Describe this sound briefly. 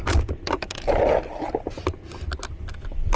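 Bolt of a Keystone Crickett single-shot .22 rifle being worked by hand: a run of sharp metallic clicks and clacks.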